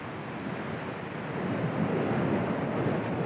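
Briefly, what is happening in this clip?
Cumbre Vieja volcano erupting.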